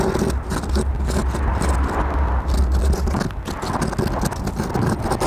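Soft, irregular scratching of a small piece of green hazel wood rubbed by hand on a sheet of sandpaper, smoothing its frayed edges.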